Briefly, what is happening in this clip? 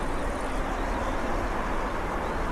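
Outdoor ambience with a steady low rumble and dense high chirping from small animals.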